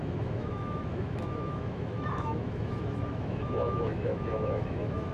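A vehicle backup alarm beeping, one steady high tone repeating about three times every two seconds, starting about half a second in, over a low steady engine rumble, with indistinct voices.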